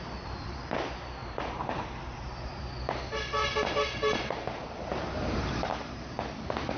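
Steel shovels and rakes striking and scraping asphalt mix on the road surface in sharp, irregular clacks, over the steady low running of a pavement maintenance truck's engine as it discharges mix down its chute. A brief pulsing tone sounds about three seconds in.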